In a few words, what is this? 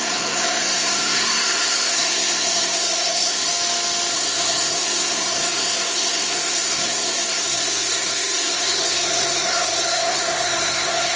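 CNC mill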